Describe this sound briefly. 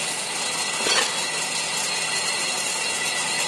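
Dough-processing machine running, its round-belt conveyor of many red belts turning over stainless steel rollers: a steady mechanical whir with several high whining tones.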